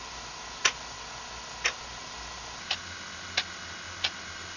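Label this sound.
clock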